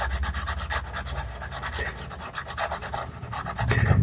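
A pastel pencil scratching across textured pastel paper in rapid, short, even back-and-forth strokes as grey is shaded on.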